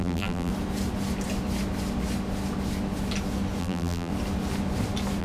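A steady low hum in a kitchen, with faint scattered clicks and rubbing sounds over it.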